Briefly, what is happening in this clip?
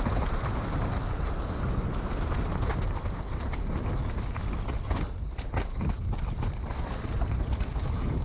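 Wind rushing over the camera microphone while a downhill mountain bike runs fast over a dirt trail: tyres rolling on loose dirt, the bike rattling and knocking over bumps.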